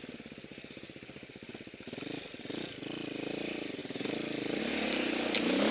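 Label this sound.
motorcycle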